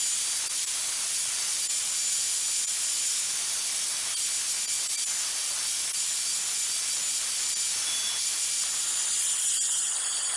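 Milwaukee angle grinder with a diamond blade grinding away the relief-cut fins of a tile to shape a round hole, a steady high hiss of blade on tile with a few clicks near the end.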